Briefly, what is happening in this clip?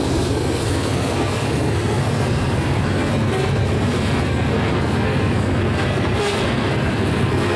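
Canadian Pacific GE diesel freight locomotives running as they approach.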